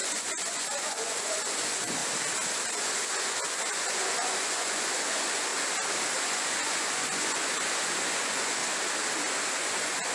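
Heavy storm rain pouring down, a steady, dense hiss.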